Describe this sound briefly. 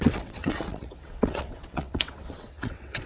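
Footsteps crunching irregularly along a hiking trail that runs with water, with scattered sharp scuffs and knocks underfoot.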